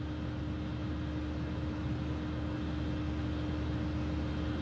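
Steady room tone: an even hiss with a low hum and one thin, steady mid-pitched tone running under it, with nothing else happening.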